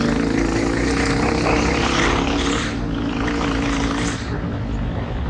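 Motorcycle engine running steadily under way, with a rushing noise over it that fades after about four seconds.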